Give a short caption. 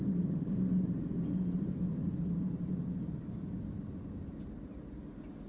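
Car driving along, heard from inside the cabin.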